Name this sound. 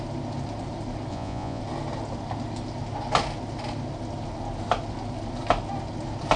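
knife chopping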